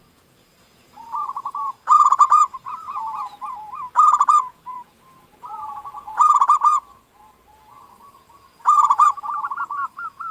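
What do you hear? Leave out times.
Zebra dove (perkutut) singing.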